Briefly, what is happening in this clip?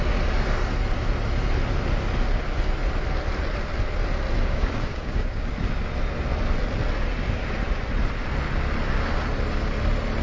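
Motorcycle engine running at low town speed, heard from the bike itself with wind and road noise over it.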